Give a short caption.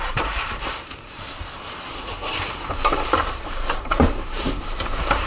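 Layers of fabric and foam rustling and shifting as they are handled and fed under a sewing machine's presser foot. Scattered light clicks and taps come through.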